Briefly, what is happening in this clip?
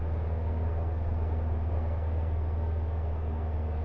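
Light single-engine propeller aircraft's piston engine and propeller droning steadily, heard from inside the cockpit.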